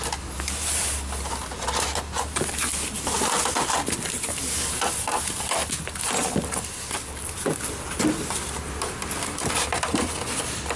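Irregular clicks, taps and crinkles as multitool accessories (triangular sanding pads, plastic-wrapped sanding sheets and a metal blade) are handled and set into a hard plastic storage case tray. A steady low hum runs underneath.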